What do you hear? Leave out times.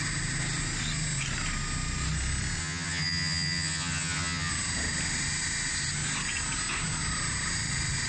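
Hydraulic system of a 1:14-scale RC backhoe loader running, with a steady low hum and a high whine as the loader arm and bucket are worked.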